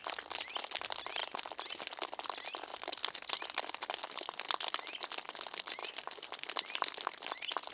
Kuktiškės, Lithuania, water dripping
sunny day, snow is melting on the roof, water dripping on the ground
Utenos rajono savivaldybė, Utenos apskritis, Lietuva, 22 February, 13:10